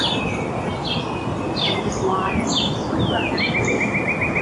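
Songbirds chirping faintly: a string of short, high, downward-sliding chirps, with a rapid even trill of about a second starting about three seconds in, over a low outdoor background hiss.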